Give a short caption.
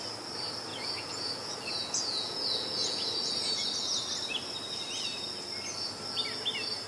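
Outdoor ambience: an insect, likely a cricket, trilling steadily in a high, evenly pulsed note throughout, while songbirds sing in bursts of quick descending notes.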